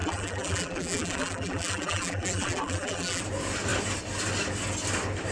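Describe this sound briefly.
Farm tractor's diesel engine idling steadily, a low, even running with fast regular pulses.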